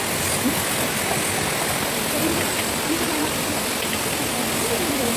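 Steady rush of water from a waterfall and the stream below it.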